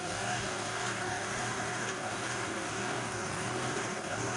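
Performance powerboat engine running hard at speed, a steady drone whose pitch wavers slightly, over a steady hiss.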